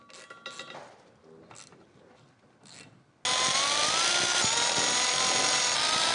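Milwaukee cordless electric ratchet running a bolt into the rear U-joint at the differential yoke. A few faint clicks come first, then about three and a half seconds in the ratchet starts up loudly, its motor whine wavering in pitch as the bolt runs down.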